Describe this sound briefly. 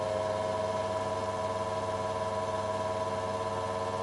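Motor-driven milling spindle on a watchmaker's lathe, belt-and-pulley driven, running at a steady speed with an even hum of several steady tones, as a small end mill cuts into the edge of a watch movement bridge.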